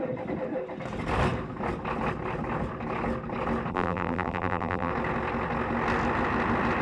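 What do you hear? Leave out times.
Ford F-250 diesel engine on a cold start in freezing weather after one glow-plug cycle, running and settling into a steady idle.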